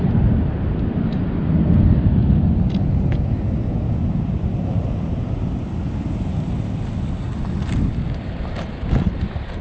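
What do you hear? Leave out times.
Wind rumbling on the microphone, with a few short scrapes and knocks scattered through it.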